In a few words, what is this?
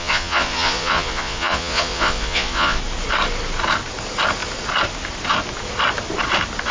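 small parts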